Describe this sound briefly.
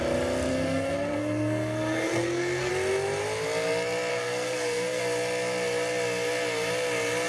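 Tractor-pull vehicle's engine at full throttle during a pull.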